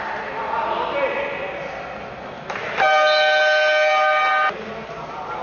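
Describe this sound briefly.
Basketball game in a sports hall: a ball bouncing on the court under players' and bench shouting.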